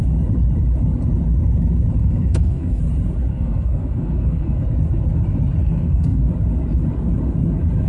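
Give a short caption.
Car driving at a steady speed through a road tunnel, heard from inside the cabin: a steady low rumble of engine and tyres, with a few faint ticks.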